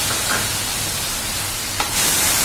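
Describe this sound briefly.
Freshly added chopped tomatoes and onions sizzling in hot oil in a non-stick frying pan, stirred with a steel spoon that clicks faintly against the pan.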